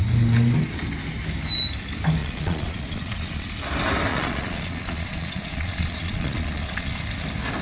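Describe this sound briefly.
Steady sizzling from a tray of anchovies baking in a wood-fired cookstove oven, broken by a few knocks.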